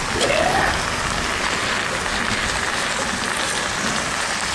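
Green beans, onions and cabanossi sausage sizzling and crackling steadily in a hot cast-iron Dutch oven while canned chopped tomatoes are tipped in to deglaze the pot.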